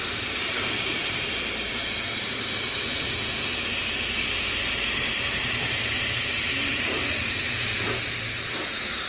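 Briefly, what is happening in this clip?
Steam locomotive 'Duke of Gloucester', a three-cylinder BR Standard Class 8 Pacific with Caprotti valve gear, getting under way.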